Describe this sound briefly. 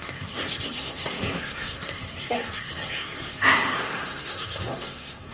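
Paintbrushes scrubbing on paper in repeated scratchy strokes.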